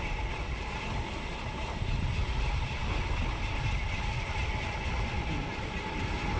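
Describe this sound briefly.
Wind rushing over the microphone of a camera on a road bike descending at speed: a constant heavy rumble with a steady whine over it.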